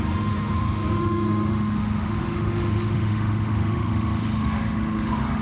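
Steady low mechanical drone of airport ground machinery, with a faint constant whine above it, as a Boeing 747-400 is pushed back from the gate by a tow tug.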